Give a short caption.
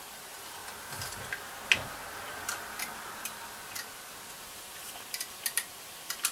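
Irregular light clicks and ticks of fingers handling a plastic dial-cord drum and its cord in an opened transistor radio chassis.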